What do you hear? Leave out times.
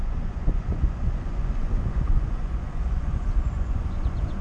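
Car cabin noise while driving: the steady low rumble of engine and tyres on the road.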